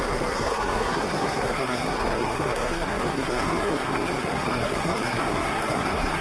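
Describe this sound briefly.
Hard plastic wheels of a Hot Wheels XL pedal go-kart rolling fast down asphalt, a steady loud rolling rumble mixed with wind rushing over the microphone.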